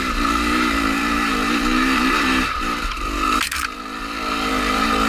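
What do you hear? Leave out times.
Dirt bike engine revving up and down as the throttle is opened and closed on a rough trail.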